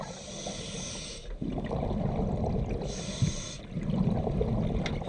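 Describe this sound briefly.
Scuba diver breathing underwater through a regulator.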